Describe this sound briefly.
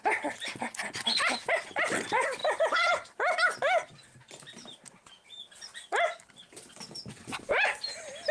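Pomeranian puppy barking in rough play.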